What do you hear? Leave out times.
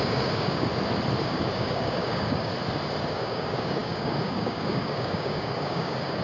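Steady rushing noise of wind on the microphone over moving river water, slowly fading.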